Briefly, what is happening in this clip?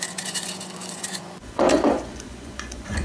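Kitchenware clinking: light taps.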